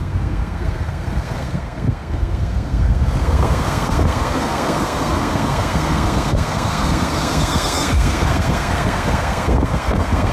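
Wind buffeting the microphone from a moving vehicle, over the low rumble of road and engine noise; it grows louder about three seconds in, with irregular gusting thumps through the second half.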